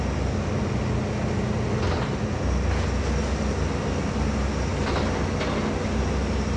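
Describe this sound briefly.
Takeuchi excavator's diesel engine running steadily under load.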